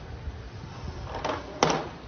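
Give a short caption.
Tennis ball impacts in a rally on a hard court: a fainter pop.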